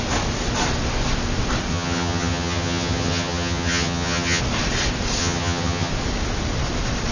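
Prismacolor pencil scratching across paper in short, irregular sketching and shading strokes, over a faint steady hiss.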